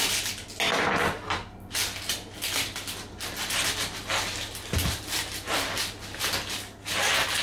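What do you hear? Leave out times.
A knife and a plastic cake server cutting through baked puff-pastry strudel on a metal baking tray.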